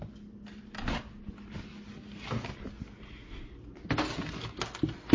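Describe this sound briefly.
Items being handled and set down on a cluttered workbench.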